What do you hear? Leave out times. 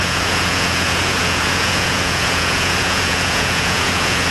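Single-engine propeller plane in steady cruise: the piston engine and propeller drone at a constant pitch under a loud, even rush of airstream noise over the microphone.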